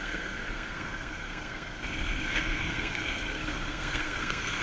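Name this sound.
river water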